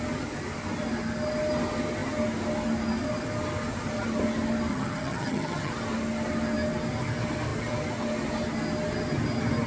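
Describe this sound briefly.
Shark upright vacuum cleaner running steadily as it is pushed back and forth over carpet, a continuous motor hum and airflow rush that rises and falls slightly with the strokes.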